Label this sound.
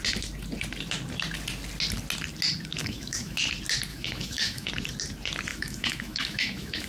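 hand cream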